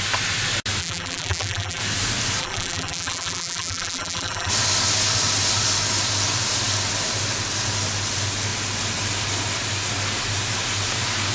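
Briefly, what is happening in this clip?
Model trains running on track.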